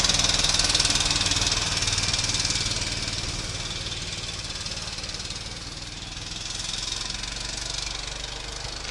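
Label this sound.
snowmobile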